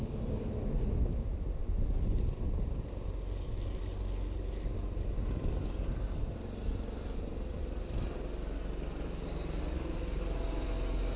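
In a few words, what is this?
road traffic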